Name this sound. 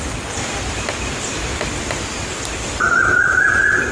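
birds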